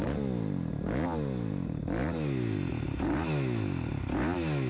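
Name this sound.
motorcycle engine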